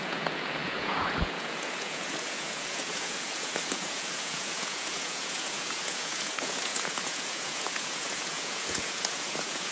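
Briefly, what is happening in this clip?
Steady rain falling on the forest canopy and leaf litter, with scattered drops ticking.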